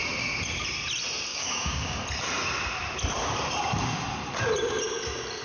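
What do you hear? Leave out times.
Badminton doubles rally.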